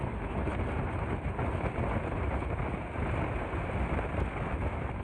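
Speedboat running flat out: a loud, steady rumble of wind on the microphone mixed with rushing water and the boat's engine.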